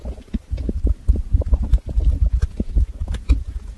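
Typing on a laptop keyboard: a quick, irregular run of key taps, with brief pauses between bursts.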